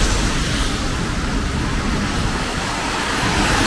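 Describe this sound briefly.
Rainy street: a steady hiss of rain and traffic on a wet road.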